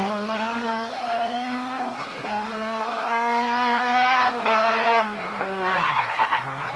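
Opel Kadett rally car's four-cylinder engine held at high revs as it accelerates away, the pitch stepping at gear changes about two and a half and four and a half seconds in, then falling away around six seconds in. A second engine comes in near the end.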